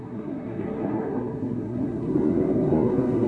Sound effects > Other mechanisms, engines, machines
BAe 125-800A, Takeoff, from local airport 2.77 miles away. Recorded with SONY IC Recorder. Mod. ICD-UX560F